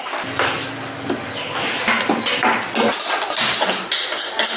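A metal spoon clinking and scraping against a metal bowl while mixing flour: a few separate clinks at first, then quick repeated strokes from about two seconds in.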